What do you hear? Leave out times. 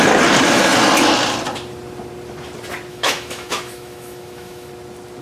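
A small metal lathe in a home workshop. After two stretches of loud hissing.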